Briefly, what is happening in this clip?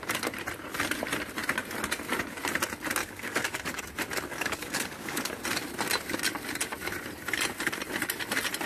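Homemade 'Triton' tracked robot driving over thin snow, its metal-cleated tracks clattering in a fast, continuous run of clicks.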